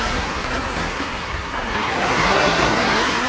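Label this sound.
waves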